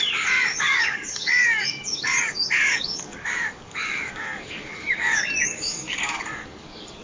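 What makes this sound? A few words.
crow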